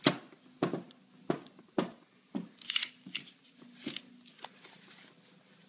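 Paper banknotes being handled, crinkling, with about eight sharp snaps or clicks at irregular intervals.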